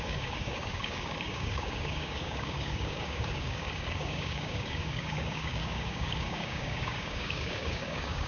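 Steady outdoor background noise: an even hiss over a low rumble with a thin, steady high tone, and no distinct events.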